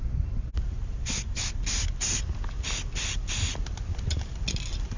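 Aerosol can of black spray paint spraying in about seven short bursts, starting about a second in, then a few fainter, briefer puffs near the end.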